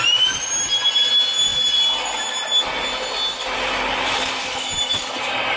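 Sliding miter saw cutting through a soffit panel. The blade's whine climbs at the start as it spins up, holds steady and high-pitched with a rasping cut, then falls away near the end as the blade winds down.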